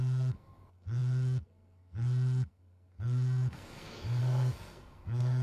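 Smartphone on vibrate buzzing against a wooden tabletop with an incoming call: six short buzzes of about half a second each, roughly one a second.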